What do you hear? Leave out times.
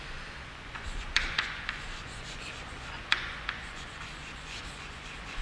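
Chalk writing on a chalkboard: short sharp taps and scratches as each letter is stroked on, with pauses in between.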